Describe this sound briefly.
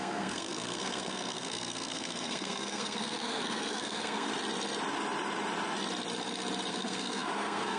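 Powertrac Euro 60 tractor's diesel engine working under heavy load as it drags a tree trunk through sand.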